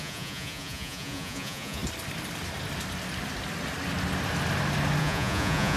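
Outdoor background noise: wind-like hiss over a low, steady hum, both growing louder toward the end.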